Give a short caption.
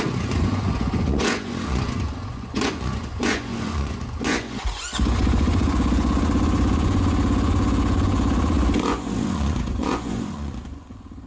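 A 2020 Husqvarna FE 450's single-cylinder four-stroke engine, through an Akrapovic exhaust, revved repeatedly. The revs climb and drop back several times.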